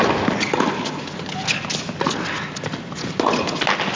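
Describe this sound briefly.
Tennis ball struck back and forth by racquets in a rally.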